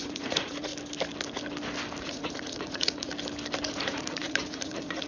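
Saint Bernard licking and smacking peanut butter off a metal spoon: faint, irregular wet tongue clicks and smacks, over a steady low hum.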